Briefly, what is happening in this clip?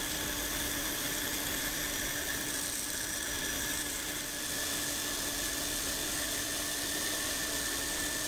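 Table-mounted router running at speed, shaping the edge of a hardwood cutting board fed past the bit by hand, with many steady whining tones.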